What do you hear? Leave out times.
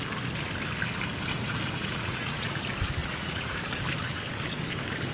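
Steady running water, trickling and pouring, with a fine patter of small drops.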